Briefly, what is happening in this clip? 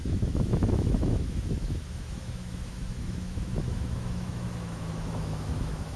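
Wind buffeting the microphone in gusts, a low rumble that swells and fades repeatedly.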